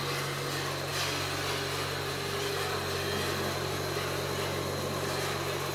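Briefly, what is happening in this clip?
Gas-heated garri frying machine running: its electric geared motor and stirring paddles give a steady low hum.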